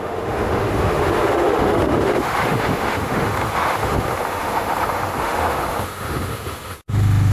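Riding on a moving motorcycle: wind rushing over the microphone with engine and road noise. Near the end the sound cuts sharply to a louder, steady low engine drone.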